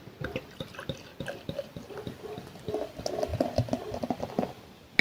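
Lager poured from a glass bottle into a glass beer stein, faint trickling and fizzing of rising foam with many small crackling clicks. A few sharper clicks come about five seconds in.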